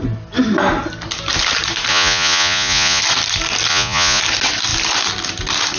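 Thin clear plastic food packaging crinkling and crackling as it is handled and its wrapping opened, a run of quick irregular crackles that starts about a second in.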